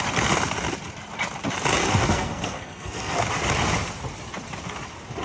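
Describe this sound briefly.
A John Deere excavator's engine runs steadily while its bucket tears into a wooden house. Three long spells of crashing timber and roofing debris come through.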